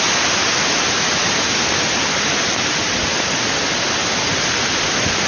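Steady, even rush of running water from the river and its nearby waterfalls.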